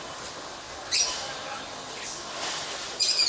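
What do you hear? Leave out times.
Small birds chirping.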